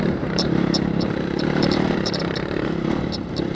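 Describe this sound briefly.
Off-road motorcycle engine running at varying revs on a rough gravel trail, its pitch rising and falling as the throttle opens and closes, with stones clattering and ticking against the bike.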